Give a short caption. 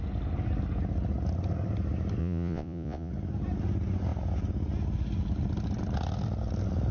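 Several big touring and cruiser motorcycles idling and creeping at walking pace, their engines a steady low rumble, with a couple of brief clicks.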